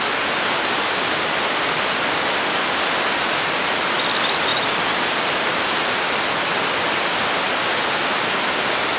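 Steady, even hiss of outdoor background noise, with a few faint high chirps about halfway through.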